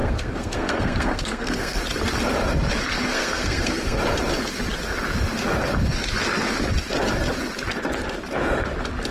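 Mountain bike riding down a rough dirt singletrack: tyres rumbling over the ground, the bike rattling and clicking, with heavier thumps over bumps about a third and two thirds of the way through. Wind on the microphone.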